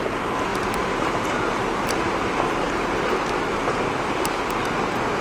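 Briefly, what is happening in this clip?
Shin Nihonkai Ferry's large car ferry Azalea running its engines and propellers as it pulls away from the quay, a steady noisy rumble with a faint steady whine, mixed with wind on the microphone.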